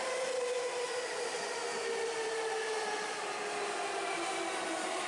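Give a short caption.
Toei 6300 series electric train pulling into the station and braking.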